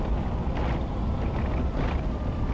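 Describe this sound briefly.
Pickup truck driving on a rough dirt road, heard from inside the cab: a steady low rumble of engine and tyres.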